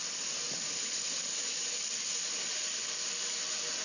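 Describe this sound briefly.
Water spraying from a garden-hose nozzle on its shower setting, hissing and splattering onto a metal gas grill.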